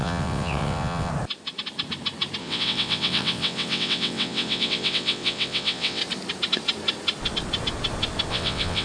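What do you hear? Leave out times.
A steady low rumble with a few faint bird chirps.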